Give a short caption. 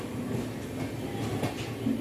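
LHB passenger coaches rolling past on the adjacent track, their wheels rumbling steadily and clicking over rail joints.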